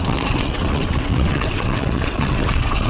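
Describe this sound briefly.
2018 Giant Stance 2 full-suspension mountain bike riding a dirt trail: tyres rolling over dirt and rocks, with short rattles and knocks over bumps, and wind rumbling on the microphone.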